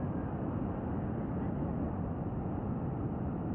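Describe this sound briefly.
Surf breaking on a beach with wind buffeting the microphone.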